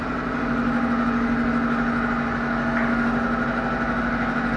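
A steady mechanical hum holding one pitch throughout.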